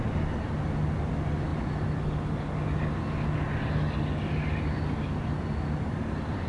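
Distant Siemens ALC-42 Charger diesel-electric locomotive, with its Cummins QSK95 engine, running steadily under power as it hauls a passenger train, heard as a low, even hum.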